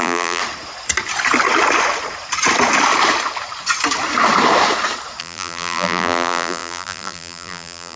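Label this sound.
shovel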